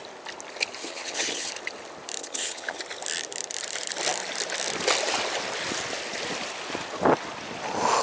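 Spinning reel being cranked by hand to wind in line with a small hooked fish, its gears clicking and whirring, over water washing against the shore rocks.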